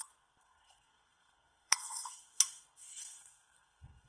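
A metal spoon clinking and scraping against a small bowl as coloured milk is spooned and poured out, with three sharp clinks: one at the start, one about two seconds in and another just after.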